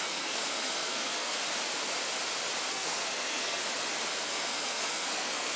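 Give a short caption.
Waterfall pouring over rock into a plunge pool: a steady, even rush of falling water, mostly hiss with little low rumble.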